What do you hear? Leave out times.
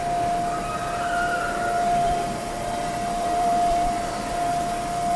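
A single steady pitched tone, held level like a drone, over faint low noise.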